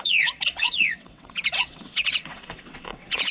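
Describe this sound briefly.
Mynas at a feeding table calling.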